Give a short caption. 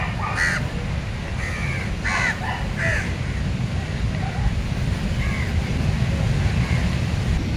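House crows cawing.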